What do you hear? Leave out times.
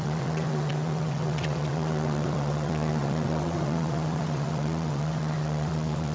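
A steady low hum over a faint hiss.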